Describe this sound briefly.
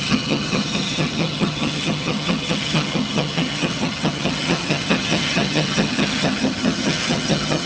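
Manning Wardle L class saddle-tank steam locomotive working a train, its exhaust chuffing in a steady rhythm over a hiss of steam.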